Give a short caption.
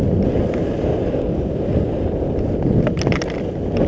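Wind rushing over an action camera's microphone while skiing fast downhill, mixed with skis running over groomed snow.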